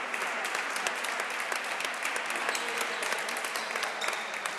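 Spectators applauding a won point in a table tennis doubles match: many hands clapping steadily.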